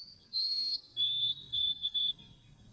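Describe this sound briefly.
Canada warbler singing.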